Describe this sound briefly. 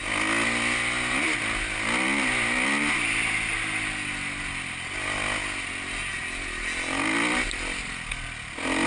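Husqvarna 250 TC motocross bike engine ridden hard, revving up and backing off again and again, its pitch climbing through each burst of throttle and dropping as it shifts or closes.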